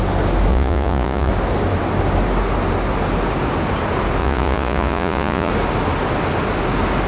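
Steady rush of flowing river water, even and unbroken, with a deep rumble underneath.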